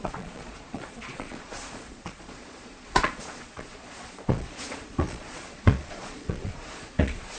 Chartres, France - Creative arts store
A small walk into a creative arts store. This is located in a very old traditional house.
30 December 2015